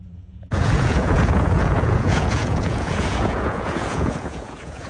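Loud wind rushing over the microphone, cutting in abruptly just under a second in and then running on steadily.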